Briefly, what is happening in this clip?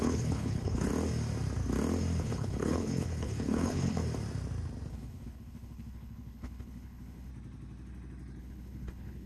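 Yamaha TW200's single-cylinder four-stroke engine running through an aftermarket full exhaust system. It idles steadily.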